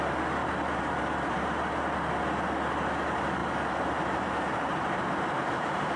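Steady rushing cabin noise of a jet airliner in flight, engines and airflow heard from inside the cabin. A low hum beneath it fades out about five seconds in.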